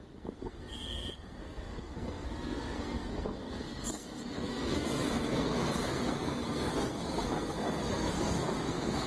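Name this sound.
freight train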